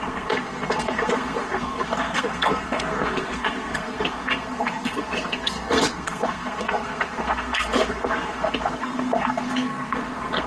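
Close-up mouth sounds of eating soft, sticky glutinous rice in syrup: wet chewing, lip smacks and slurps, heard as a stream of irregular clicks and smacks.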